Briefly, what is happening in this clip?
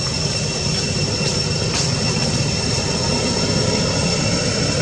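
A steady low background rumble under a thin, steady high-pitched whine.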